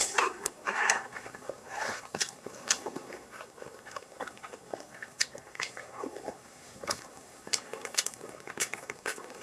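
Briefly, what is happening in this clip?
Close-miked eating of a Korean home-cooked meal.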